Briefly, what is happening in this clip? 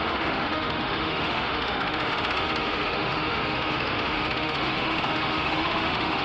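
1956 Farmall Cub tractor's four-cylinder flathead engine running steadily as the tractor is driven.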